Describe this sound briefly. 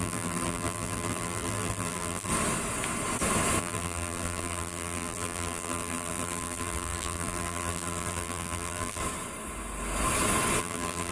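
Portable canister gas stove burning with a steady hiss under a pan, while a spoon scrapes and clicks against the pan as the curry is stirred; a low rumble runs underneath.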